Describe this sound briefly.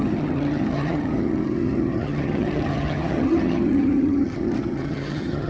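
KTM SX-F 250 four-stroke single-cylinder motocross engine heard from onboard the bike.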